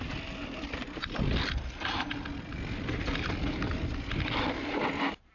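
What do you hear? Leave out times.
Mountain bike ridden along a dirt trail: wind buffeting the body-mounted camera's microphone, with tyres running over the dirt and the bike rattling and knocking over bumps.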